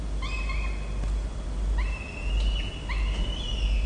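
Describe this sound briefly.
Peregrine falcon chicks food-begging with quick bursts of short, high, rising cheeps as they are fed, over a steady low hum.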